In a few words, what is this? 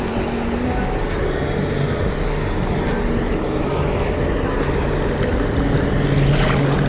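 motorboat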